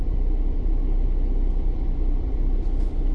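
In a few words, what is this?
car interior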